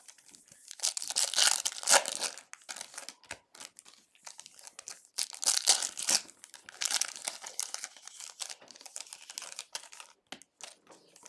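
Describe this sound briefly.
Foil wrappers of 2020 Panini Optic football card packs crinkling and tearing as they are handled and ripped open by hand, in repeated short bursts.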